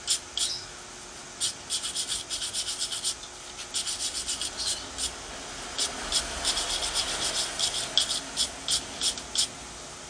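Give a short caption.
Hand scrubbing on the top of a car battery.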